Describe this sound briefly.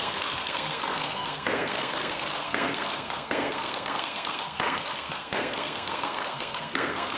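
Strings of firecrackers going off in a dense, continuous crackle.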